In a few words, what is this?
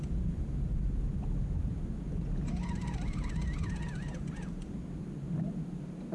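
fishing reel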